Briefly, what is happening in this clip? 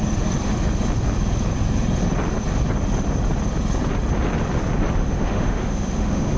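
HAL Dhruv helicopter flying low and hovering overhead: steady rotor and turbine noise with a constant high whine.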